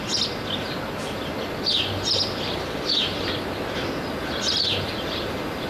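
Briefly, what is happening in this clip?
Small bird chirping.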